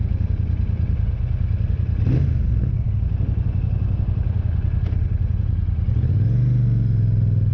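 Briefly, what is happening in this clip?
Royal Enfield Shotgun 650's 648 cc parallel-twin engine running steadily while the bike is ridden.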